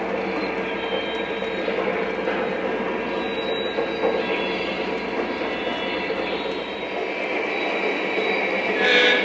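Lionel O-gauge model freight train running on the layout's track: a steady rolling rumble and hum that grows a little louder near the end.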